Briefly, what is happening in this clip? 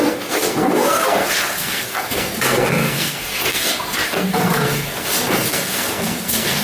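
Large plastic water bottles being picked up and handled, crackling and knocking, with a few squeaks.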